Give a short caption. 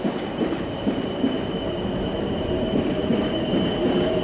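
Class 455 electric multiple unit moving off. Its traction motors whine.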